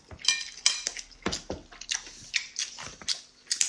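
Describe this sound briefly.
Close-miked eating: several long slurps of glass noodles, with wet chewing and mouth clicks between them.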